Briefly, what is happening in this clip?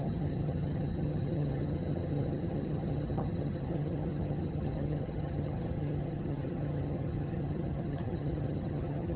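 Steady cabin drone inside an Airbus A320 on the ground before takeoff: an even low rumble with a thin, high steady whine over it.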